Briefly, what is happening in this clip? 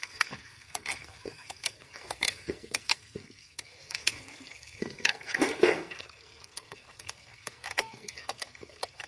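Chunks of peeled taro (arrowroot) being handled in metal bowls of water: a steady run of small knocks, clicks and splashes as pieces are dropped in and moved about.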